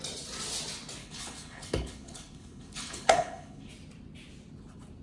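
Small handling noises as a carton of heavy whipping cream is opened: a soft rustle, a dull thump about one and a half seconds in, and a sharp click, the loudest sound, just before three seconds in.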